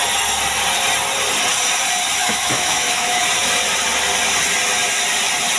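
Sawmill band saw running steadily as it rips lengthwise through a large log: a continuous loud, hissing whine of the blade in the wood.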